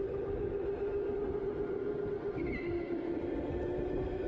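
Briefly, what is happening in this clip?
Electric go-kart's motor whining while driven, its pitch rising and falling with speed, over rumbling tyre and chassis noise.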